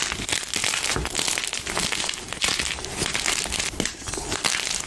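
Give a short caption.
Blocks of gym chalk (magnesium carbonate) crushed and crumbled by hand over a pile of broken chalk: a dense, continuous crunching and crackling.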